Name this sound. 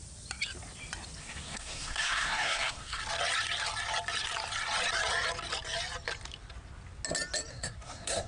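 cooking pot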